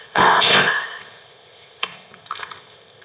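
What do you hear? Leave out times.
Chicken cooking juice poured from a bowl into a pot of gumbo liquid.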